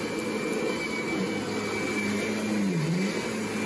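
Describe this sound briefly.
Kirby Sentria upright vacuum cleaner running on carpet: a steady motor hum with a high whine above it.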